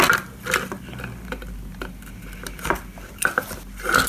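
Cardboard and plastic toy packaging being handled: a few scattered light clicks and taps with faint rustling between them.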